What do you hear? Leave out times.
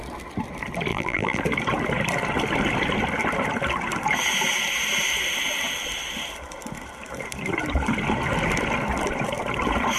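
Scuba diver breathing through a regulator underwater.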